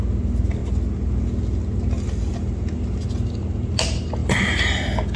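Steel wrist-pin circlip being worked into its groove in an aluminium piston, with faint scraping, then a single sharp metallic click about four seconds in as it snaps into place. A few softer clicks follow near the end, over a steady low hum.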